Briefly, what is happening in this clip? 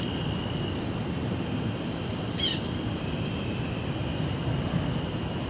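Steady chorus of crickets and other insects trilling.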